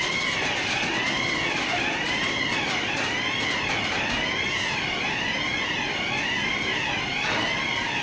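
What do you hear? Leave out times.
Coal wagons moving slowly through a wagon tippler, with a warbling warning siren going the whole time.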